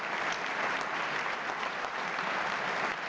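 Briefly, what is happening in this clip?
Theatre audience applauding steadily, a dense wash of many hands clapping.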